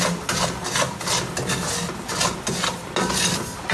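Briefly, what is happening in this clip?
Wooden spoon stirring and scraping coarse salt around a stainless steel pan, a continuous gritty rasping of dry grains. Now and then the pan rings briefly where the spoon knocks it. The salt is being dry-roasted.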